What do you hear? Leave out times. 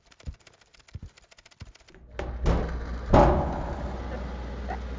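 Rapid dense mechanical ticking and clicking.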